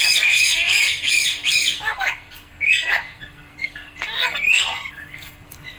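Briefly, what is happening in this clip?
Alexandrine and Indian ringneck parakeets squawking.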